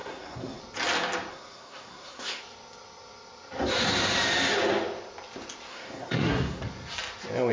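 A screw being power-driven through the 3 mm plywood wing skin into the batten strip: a steady burst of about a second about halfway in, with a few small knocks of handling around it and one sharp knock, the loudest sound, a little later.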